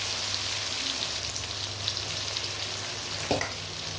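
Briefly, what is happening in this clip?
Green mango sticks sizzling steadily in hot oil in a metal kadai, with a spatula stirring and scraping against the pan now and then.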